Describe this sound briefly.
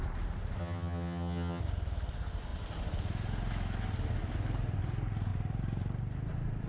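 A motorcycle's engine running steadily as it rides, under heavy wind noise on the microphone and the hiss of heavy rain.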